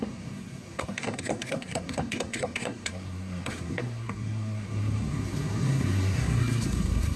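A pestle pounding papaya salad in a mortar, a quick run of knocks about four a second for about two seconds. Then a vehicle engine running steadily, getting louder near the end.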